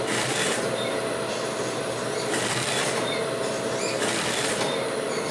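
Industrial straight-stitch sewing machine stitching fabric in three short bursts, each about half a second, with pauses between while the fabric is guided, over a faint steady hum.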